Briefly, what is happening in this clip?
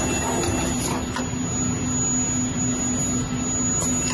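Plas Alliance 32BKC-V glove making machine running in production: a steady mechanical hum with scattered sharp clicks.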